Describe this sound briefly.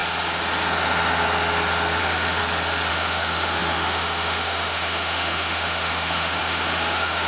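Skid steer loader's engine running steadily while its angle broom attachment spins, sweeping snow.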